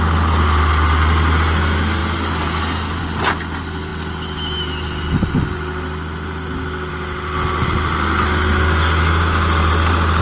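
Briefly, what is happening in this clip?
Diesel engines of a wheeled excavator and a tractor running steadily at work while sand is dug and loaded.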